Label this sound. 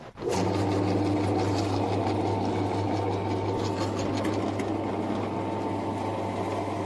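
meat grinder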